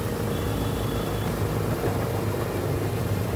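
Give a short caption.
Wulai tourist trolley running along its narrow-gauge track: a steady low rumble with a held hum from the moving car.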